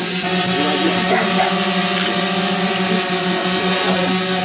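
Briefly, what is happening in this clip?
A steady mechanical hum holding an even pitch throughout, with faint voices from the crowd over it.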